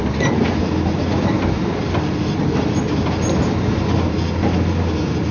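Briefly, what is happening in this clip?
Dodge M37 truck's flathead straight-six engine running as the truck crawls over rough ground, its pitch rising and falling with the throttle. The body and wrecker crane rigging rattle and clank now and then.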